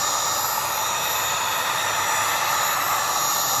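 Wagner heat gun running on its low setting: a steady rush of blown air with faint high tones from its fan. It is blowing over a phone's glass back to soften the adhesive.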